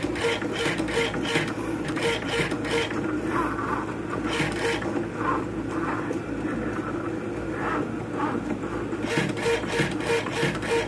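Cricut Maker cutting thin felt with its rotary blade: a steady motor whir with a pulsing tone about three times a second and runs of quick ticks as the carriage moves. The ticking and pulsing drop out for a few seconds midway, then resume.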